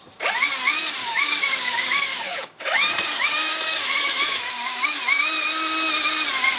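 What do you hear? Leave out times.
Cordless drill boring into a bamboo post in three runs, the last two split by a brief stop, its motor whine wavering in pitch as it works. Before it, insects chirring.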